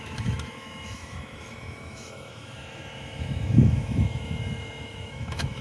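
Electric motors of a radio-controlled model excavator whining steadily as the arm swings. A low thump about four seconds in is the loudest sound.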